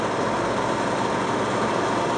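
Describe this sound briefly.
Diesel engines of an asphalt paver finisher and a tipper truck running steadily while the truck tips asphalt into the paver.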